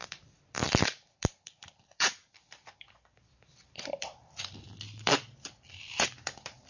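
Paper sticker being peeled and torn off a cardboard phone box: a series of short rips and crinkles, the loudest about half a second in.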